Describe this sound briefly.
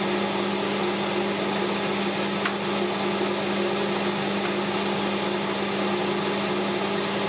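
Metal lathe running at a steady speed while the tool takes a facing cut across 100 mm round bar stock: an even machine hum that does not change.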